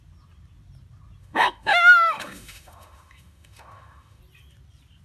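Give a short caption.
A dog gives a short bark.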